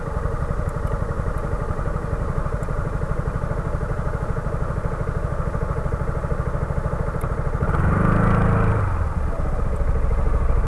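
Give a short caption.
Motorcycle engine running steadily at low revs.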